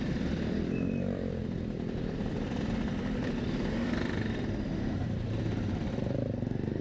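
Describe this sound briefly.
Two-stroke Vespa scooter engine running at low speed in stop-and-go traffic, its pitch rising and falling a little with small throttle changes.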